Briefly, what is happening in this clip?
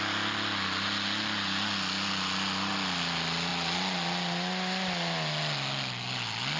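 A modified pulling tractor's engines run at full power under load with a loud, steady, raspy note.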